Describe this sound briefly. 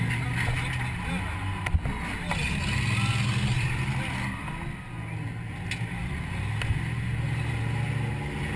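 Demolition derby car's engine revving up and down in bouts, heard from inside the cabin as the car drives.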